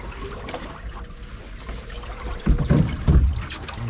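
Water lapping against the hull of a small boat on calm sea, with a few loud, low thumps about three seconds in.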